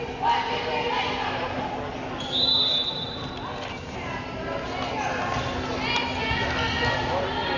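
Crowd chatter and mixed voices in a gymnasium during a volleyball timeout, over a steady low hum. A short, shrill high tone sounds about two and a half seconds in.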